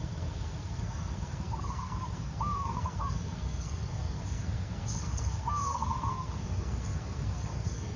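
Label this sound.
bird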